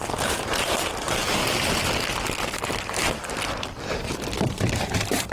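Clear plastic bag crinkling and crackling as it is handled and pulled off a compound bow.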